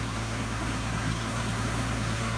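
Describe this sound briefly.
Simplicity Legacy garden tractor engine running steadily at a constant speed, heard close up from the driver's seat.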